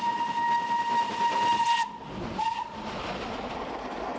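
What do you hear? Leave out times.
Steam locomotive running with a steady rumble.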